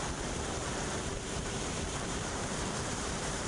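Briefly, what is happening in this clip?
Heavy wind rushing over the microphone of a motorcycle riding at speed. The Yamaha FZ1's inline-four engine note is faintly heard underneath, rising and falling a little with the throttle.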